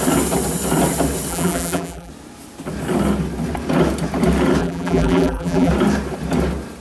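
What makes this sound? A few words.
bat roller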